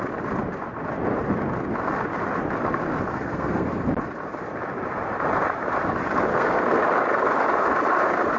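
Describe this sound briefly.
Wind rushing over a helmet-mounted camera's microphone and skis scraping across groomed snow on a downhill run.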